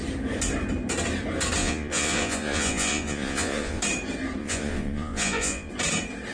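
Irregular clicks and knocks from a steel dip station as a person does dips on it, over a steady low hum.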